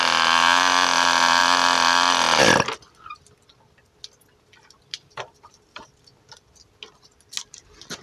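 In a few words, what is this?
electric starter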